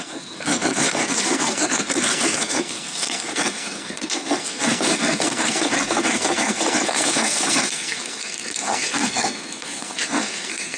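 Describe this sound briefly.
Hand tools working a woody shrub out of rocky ground: runs of quick, rasping strokes of a blade cutting its stems, broken by short pauses.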